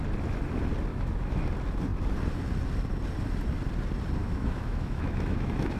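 Wind rushing over a motorcycle-mounted microphone, with the low, steady running of a Honda Crosstourer's V4 engine underneath as the bike rides along at a steady speed.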